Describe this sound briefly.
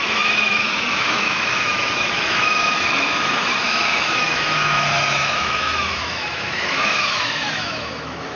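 Electric angle grinder fitted with a wool buffing pad, running at speed with a steady high whine as it buffs a painted car body panel.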